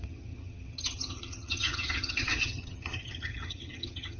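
Water poured from a kettle into a glass mug, a thin splashing stream that starts about a second in and stops near the end.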